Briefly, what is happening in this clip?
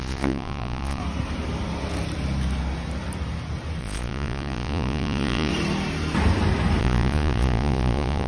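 Steady low rumble.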